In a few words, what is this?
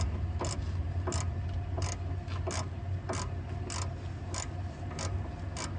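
ratchet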